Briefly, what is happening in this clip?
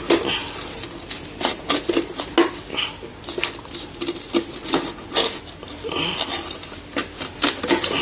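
Pizza cutter wheel rolling through a baked pizza, its metal wheel scraping and clicking against a stainless steel plate in repeated strokes.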